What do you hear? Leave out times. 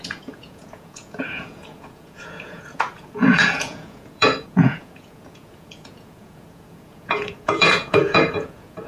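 A person eating ramen from a ceramic bowl: repeated short slurps of noodles and soup with chewing in between.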